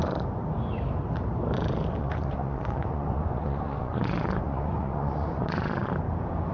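A calico cat purring steadily as it is stroked, with a few louder swells.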